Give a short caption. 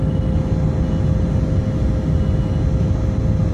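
Cabin noise of an Embraer 175LR jet climbing after takeoff: a steady low rumble of airflow and its wing-mounted GE CF34-8E turbofan engines, with a steady mid-pitched hum over it.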